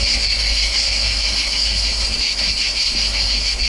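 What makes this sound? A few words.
insects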